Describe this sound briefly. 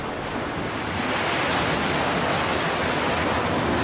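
Ocean surf.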